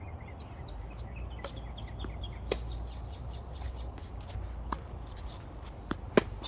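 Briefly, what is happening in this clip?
Tennis rally on a hard court: a series of sharp pops of the ball off racket strings and bouncing on the court.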